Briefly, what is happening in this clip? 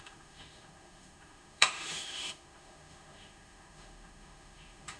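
Metal tongs stirring in a stainless steel cooking pot of broth, clinking and scraping against the pot in three short bursts.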